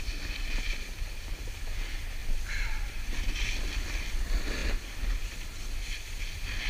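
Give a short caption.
Snowboard sliding and carving down groomed snow.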